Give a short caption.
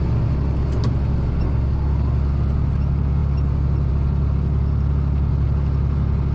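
Farm tractor engine running steadily under load in low gear, driving a PTO bush hog (rotary cutter) through heavy weeds, heard from inside the cab. The bush hog's slip clutch, just refitted with tightened clutch plates, is holding rather than slipping.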